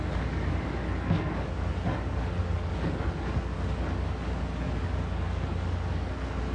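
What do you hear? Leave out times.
High-reach demolition excavator running steadily, its diesel engine and hydraulics giving a low, even drone, with a few short knocks from the attachment working the building's frame.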